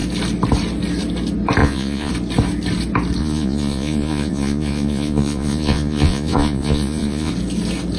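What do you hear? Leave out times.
Wooden spoon mashing and stirring a wet mashed-sardine mixture in a glass bowl: irregular soft squishes and clicks of the spoon against the glass, with a few louder knocks, over a steady low hum.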